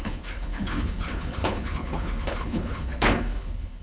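Elevator machinery over a steady low rumble, with rapid clicking and rattling and three louder clunks.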